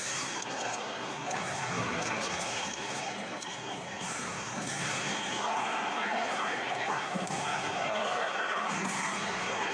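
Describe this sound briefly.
Saber fencing in a large hall: fencers' feet stamping on the pistes amid voices.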